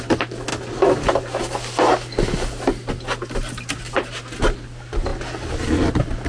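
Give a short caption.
Irregular scrapes, rubs and knocks from hands working wiring and the metal panel of a Trane TAM9 air handler, over a steady low hum from the running system.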